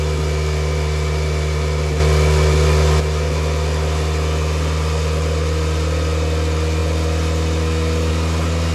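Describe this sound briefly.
Homemade 3-liter turbocharged sheet-metal engine running at a steady speed on a chassis dyno.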